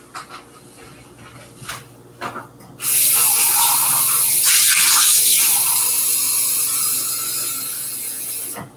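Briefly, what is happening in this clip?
Water running from a kitchen tap.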